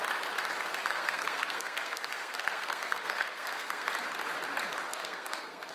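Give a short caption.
Congregation applauding in a church.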